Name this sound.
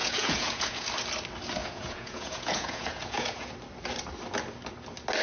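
frying pan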